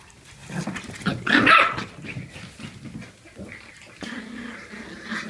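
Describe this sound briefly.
Young puppy barking in play.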